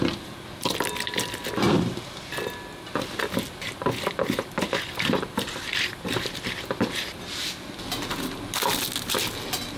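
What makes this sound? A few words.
knife chopping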